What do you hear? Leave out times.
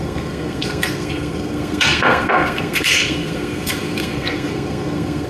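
Clicks and sharp cracks of a lobster meal being eaten.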